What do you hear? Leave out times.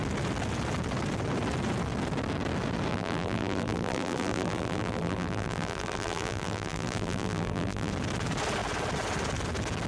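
Steady engine and rotor noise of a helicopter in flight, heard from inside the cabin.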